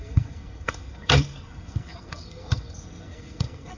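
Volleyball being struck by bare hands and forearms in a passing drill: a series of sharp slaps, about six, the loudest a little over a second in.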